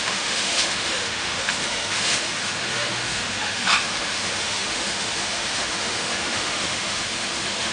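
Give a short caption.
A few sharp knocks and scrapes as a cleaver cuts through a fish fillet on a wooden chopping block.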